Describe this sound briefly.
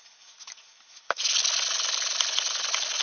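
Steel mezzaluna blade being sanded by hand on a sheet of sandpaper.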